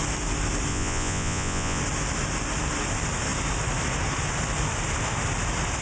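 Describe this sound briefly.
Butler Newall universal CNC strut grinder at work, its grinding wheel running under a flood of coolant: a steady splashing hiss over a low machine hum.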